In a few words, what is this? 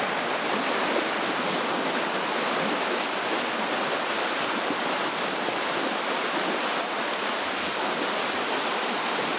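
water waves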